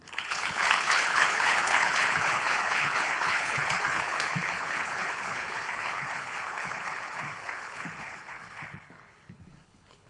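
An audience applauding, building quickly at the start, holding steady, then dying away about nine seconds in.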